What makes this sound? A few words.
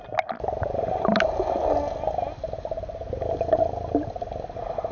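underwater ambience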